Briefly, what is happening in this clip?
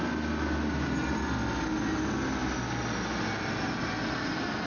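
Supercharged LT5 V8 pickup running on a chassis dyno during a fifth-gear pull.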